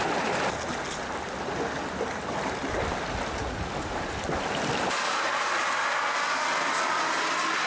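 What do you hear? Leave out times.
Wind buffeting the microphone over the steady wash of the sea.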